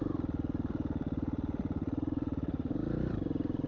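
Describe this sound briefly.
KTM 350 EXC-F's single-cylinder four-stroke engine running under riding load, its revs rising and falling again and again with throttle and gear changes.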